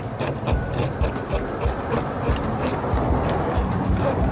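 Kitchen knife blade scraping the scales off a whole raw fish on a plastic cutting board, in quick repeated rasping strokes.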